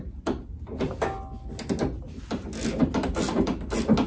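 Ratchet wrench clicking as it works loose the nut on a rear sway bar end link. The clicks come sparse at first, then fast and thick from about halfway in.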